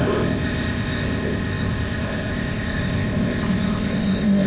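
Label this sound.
milling machine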